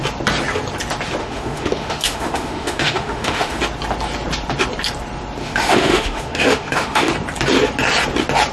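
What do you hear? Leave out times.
Close-miked eating: chewing and mouth sounds from bites of salad and smoked salmon, with irregular clicks and scrapes of a plastic fork on a paper plate.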